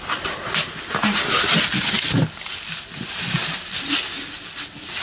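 Bubble wrap rustling and crinkling as it is handled and pulled off a wrapped object, with scattered sharp crackles.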